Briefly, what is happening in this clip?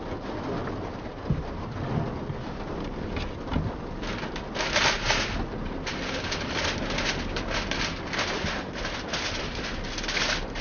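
Steady rain on the van's roof.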